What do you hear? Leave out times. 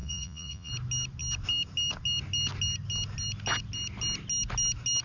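Low-battery warning beeper on a Fly Wing 200 micro helicopter, beeping rapidly and repeatedly at a high pitch, a sign that the flight pack is low.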